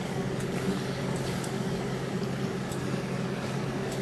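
Chicken kosha sizzling in oil in an aluminium kadai, a steady frying hiss with a few sharp pops, over a steady low hum.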